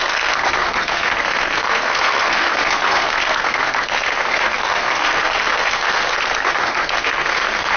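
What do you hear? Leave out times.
A large audience applauding steadily, a dense, even clapping that greets an announced guest.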